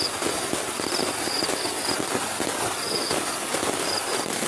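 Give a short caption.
Heavy rain pattering on a tent's fabric, a dense, steady crackle of countless drops, with irregular high-pitched chirps over it.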